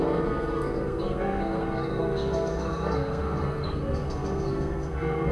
Lange Str., Hamm, Germany - national easter bells...
Easter bells of all the churches synchronized under pandemic... (the bell nearby, beyond corona, just happens to be in need of repair… )
Nordrhein-Westfalen, Deutschland, 12 April, ~10:00